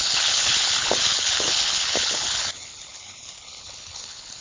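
Crushed ginger-garlic paste sizzling in hot sesame (gingelly) oil with fennel seeds and chillies in an aluminium pot: a loud hiss with a few pops. About two and a half seconds in it cuts off abruptly, leaving only a faint steady hiss.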